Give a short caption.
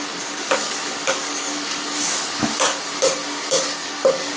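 A spoon clinking and scraping against a ceramic bowl while stirring flour into sourdough batter to form bread dough.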